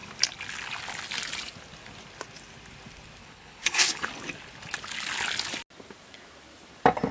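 Braised pig's trotters and their sauce being tipped and poured into a stainless steel pot, a wet sliding, pouring sound. It comes in two spells, the longer one about four seconds in, which stops abruptly, followed by a brief louder splash.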